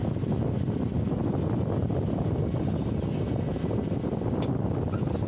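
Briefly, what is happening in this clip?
Diesel engines running steadily, heard from inside a light dump truck's cab with an excavator working alongside.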